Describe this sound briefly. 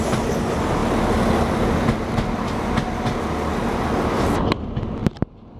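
Irish Rail diesel railcars at a station.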